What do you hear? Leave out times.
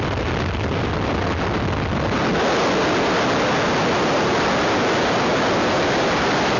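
Heavy wind noise on the camera microphone in skydiving freefall.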